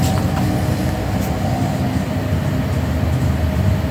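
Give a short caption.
Steady low background rumble with a faint steady hum, broken now and then by light clicks and rustles.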